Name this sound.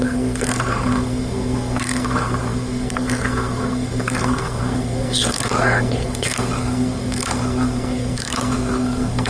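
toy car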